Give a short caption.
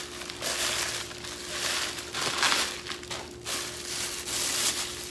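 Plastic bubble wrap crinkling and rustling in irregular bursts as it is handled and unwrapped from an item.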